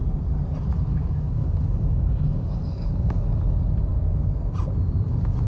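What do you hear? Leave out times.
Steady low rumble of a car on the move: road and engine noise.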